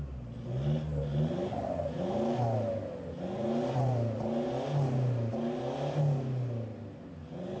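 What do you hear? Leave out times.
2015 Toyota Fortuner's engine revved in repeated short blips through an aftermarket catback exhaust.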